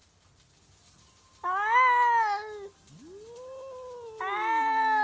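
Two rival cats yowling at each other in a territorial standoff. A loud drawn-out yowl comes about one and a half seconds in, rising then falling in pitch. A lower moan that swoops up and back down follows, and a second loud yowl overlaps it near the end, the two voices sounding together for a moment.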